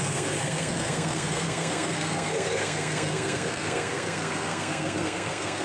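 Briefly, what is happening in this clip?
Märklin model trains running on a layout.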